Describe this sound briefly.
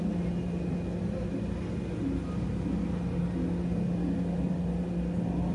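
Steady drone of a standing passenger train: an even engine or generator hum with a few overtones over a low rumble, unchanging throughout.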